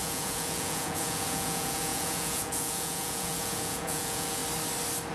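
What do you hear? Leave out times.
Gravity-feed spray gun hissing steadily as it sprays paint onto a car body, with a steady hum underneath.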